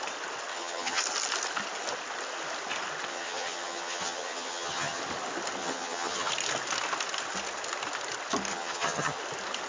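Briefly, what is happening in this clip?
Shallow river running steadily over rocks, broken by a few short splashes and knocks as a 3-inch PVC hand suction tube is worked in the water.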